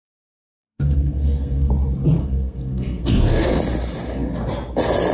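Someone eating hot ramen noodles: two short, airy mouth sounds over a faint low room hum, starting about half a second in.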